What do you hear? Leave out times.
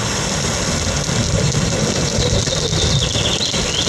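Birch bark burning with light, scattered crackling.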